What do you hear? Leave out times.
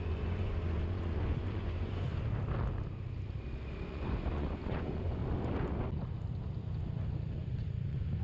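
Motorcycle engine running while riding, with wind rushing over the microphone.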